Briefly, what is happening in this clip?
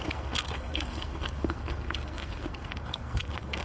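Several people eating seafood ramen: chewing, with many small clicks of chopsticks on metal plates and a few louder noodle slurps.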